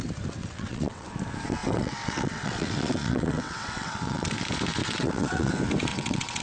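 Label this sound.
airsoft gun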